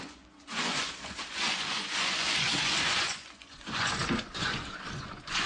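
Ice cubes poured from a plastic bag into a tub of cucumbers in water, clattering for about three seconds, followed by shorter bursts of ice and water being stirred by hand.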